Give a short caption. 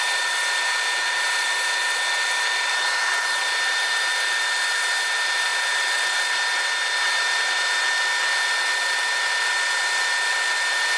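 Laser engraving machine running while it engraves dots into an acrylic light guide panel: a steady whir of fans and air.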